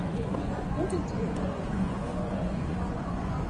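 Restaurant room tone: a steady low hum with faint voices of other people in the background and a few light clicks.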